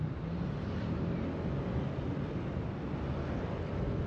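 Yamaha Aerox 155 scooter's single-cylinder engine running steadily at road speed, mixed with a steady rush of wind noise on the microphone.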